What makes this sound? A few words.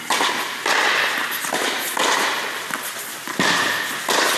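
sparring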